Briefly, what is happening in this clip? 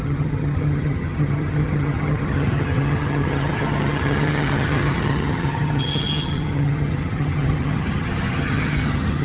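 Car engine running steadily with tyre and road noise, heard from inside the cabin of a small car cruising in third gear.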